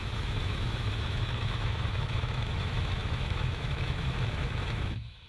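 Light aircraft's engine drone mixed with heavy wind rush through the open jump door, steady and loud, dropping away sharply about four and a half seconds in.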